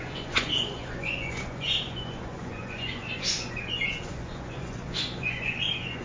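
Budgerigar chirping in short, scattered notes with a few sharp clicks, mimicking a bulbul's call.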